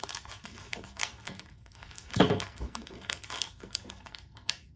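Small clear plastic packaging bag crinkling as it is handled and opened, in irregular rustles, loudest about two seconds in.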